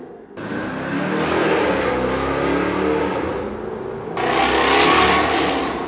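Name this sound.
car engine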